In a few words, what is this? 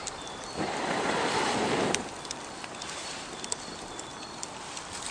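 blowing on fire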